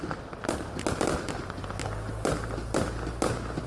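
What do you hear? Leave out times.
A 54-shot, 0.8-inch fan-shaped fireworks cake firing, its shots bursting in sharp bangs.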